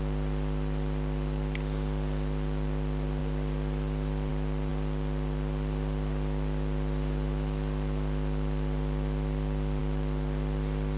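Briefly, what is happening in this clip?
Steady electrical hum with a stack of evenly spaced overtones, a constant buzz in the recording chain.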